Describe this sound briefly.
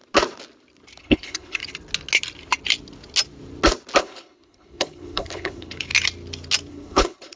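1911 pistol fired in three quick strings of shots, about a dozen in all, with short pauses between strings.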